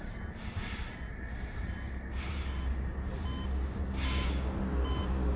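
Film score building up: a low drone that grows steadily louder, breath-like whooshing swells about every two seconds, and short high beeps repeating from about three seconds in.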